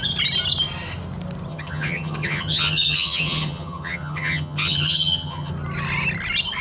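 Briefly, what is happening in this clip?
A mixed flock of sulphur-crested cockatoos and rainbow lorikeets squawking.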